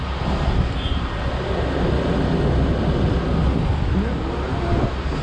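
Case excavator's diesel engine running steadily as the machine moves along the trailer deck during loading.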